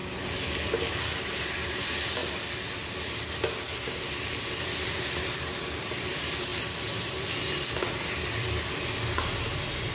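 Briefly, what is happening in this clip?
Chunks of potato and young jackfruit sizzling in hot oil and spice paste in a nonstick wok while being stirred and tossed with a spatula, which scrapes and taps the pan a few times. This is the frying stage after the masala has cooked down until the oil separates.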